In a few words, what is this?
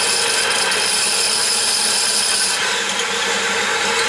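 grain mill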